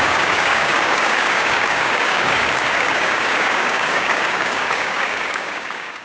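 Audience applause, a dense steady patter of many hands clapping, fading out near the end.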